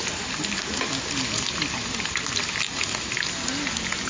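Pork belly frying and sizzling, with a constant crackle of popping fat.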